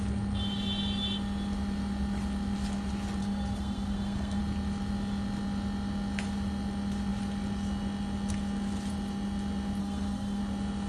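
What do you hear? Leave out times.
A steady low electrical hum from a running motor or appliance.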